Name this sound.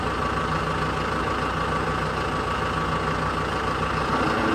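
engine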